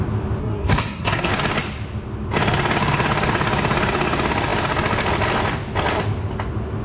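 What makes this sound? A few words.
impact wrench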